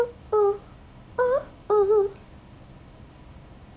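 A woman's voice singing unaccompanied: four short wordless notes over the first two and a half seconds.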